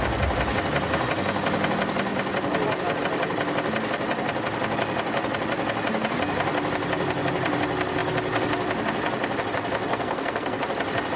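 Dekar portable sewing machine running at speed, stitching zigzag through a free-motion embroidery (darning) foot, with a rapid even needle rhythm over the motor hum. The pitch of the hum shifts slightly a few times as the speed changes.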